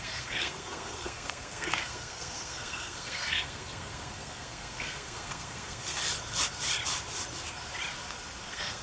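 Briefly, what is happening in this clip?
Acorn woodpecker calling.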